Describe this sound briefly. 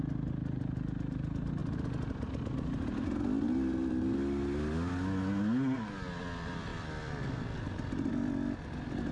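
Dirt bike engine ridden off-road, revving up and easing off again and again as the rider works the throttle through the gears.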